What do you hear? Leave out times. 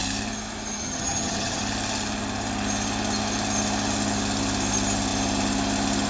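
Caterpillar D6R XL crawler bulldozer's diesel engine running steadily.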